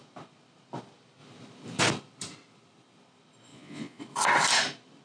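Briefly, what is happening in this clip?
Chef's knife cutting garlic cloves on a wooden cutting board: a few separate knocks of the blade on the wood.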